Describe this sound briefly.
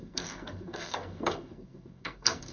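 A 10 mm socket on a ratchet slackening the nuts of a Vaillant ecoTEC Plus gas boiler's burner door.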